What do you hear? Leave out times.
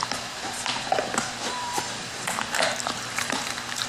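A dog gnawing a rawhide chew: irregular crunches and clicks of teeth on the hide.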